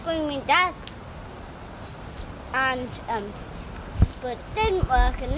Children from Dorset Forest School tell stories around a fire in the woods, based on the clay animals they have made. Other children cook marshmallows.
Sounds in Nature workshop run by Gabrielle Fry. Recorded using an H4N Zoom recorder and Rode NTG2 microphone.
Dorchester, Dorset, UK, 6 August, 14:15